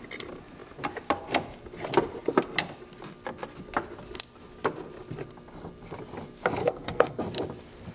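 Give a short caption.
Irregular clicks, taps and knocks as a metal fuel rail with its fuel injectors still seated is lifted out of an engine bay and handled, the rail and injectors knocking against engine parts and each other.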